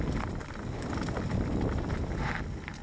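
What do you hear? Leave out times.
Mountain bike rolling fast downhill over a rough dirt-and-grass track: continuous wind buffeting on the camera microphone and tyre rumble.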